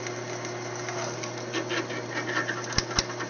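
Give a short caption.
Drill press running steadily, its bit drilling a 3/16-inch pin hole through a pickaroon's steel head and wooden handle.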